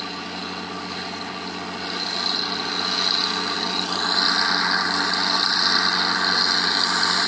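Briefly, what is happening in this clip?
Massey Ferguson 1200's Perkins six-cylinder diesel engine running hard while ploughing.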